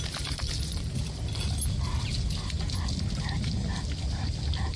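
A bully-breed dog whining in short repeated notes, about two to three a second, starting about two seconds in, while a garden hose hisses and spatters as it rinses a dog on concrete.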